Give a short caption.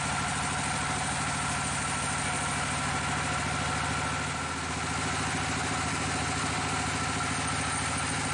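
A sawmill band saw running steadily and loudly, its blade cutting lengthwise through a teak log to take off slabs. A constant machine hum and drone sit under a high, hissy cutting noise.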